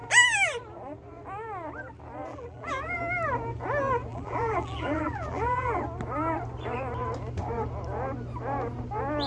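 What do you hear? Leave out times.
A litter of week-old Belgian Malinois puppies whining and squealing, many short rising-and-falling cries overlapping without pause.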